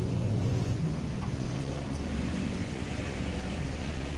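An engine running steadily with a low hum that eases off after about two seconds into a rougher mechanical noise.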